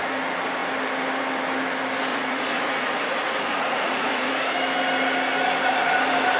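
TTC subway train humming steadily while stopped at the platform, with a few short hisses near the middle. From about four and a half seconds in, a rising motor whine grows louder as the train starts to pull out of the station.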